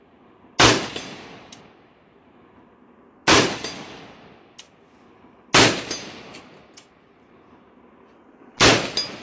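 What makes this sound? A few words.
rifle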